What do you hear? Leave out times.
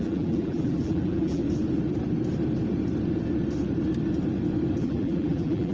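Cabin noise inside a SpiceJet Boeing 737 in flight: the steady low rumble of the jet engines and the air rushing past the fuselage, holding at one level throughout.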